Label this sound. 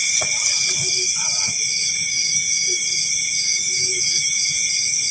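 insects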